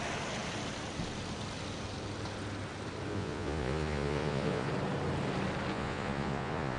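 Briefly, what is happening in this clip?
Distant SpaceX Falcon 9 rocket engines.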